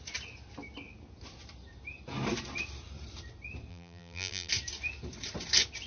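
A small bird chirping in the background, short rising chirps about twice a second, with several brief bursts of rustling, the loudest near the end.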